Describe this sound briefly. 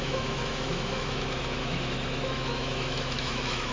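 Grapple truck's engine running steadily while its hydraulic grapple works a dug-out oak stump.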